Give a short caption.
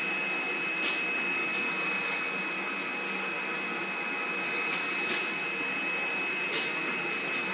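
Jinbao flat-bed screen printing machine running.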